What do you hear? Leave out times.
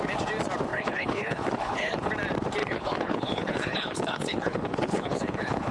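Voices talking and laughing inside a moving car, loud and continuous over the cabin's road noise.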